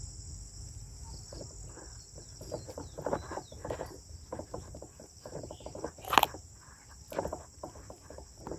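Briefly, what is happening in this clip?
Crickets and other insects shrilling steadily, with footsteps and rustling as someone walks over tilled soil and grass.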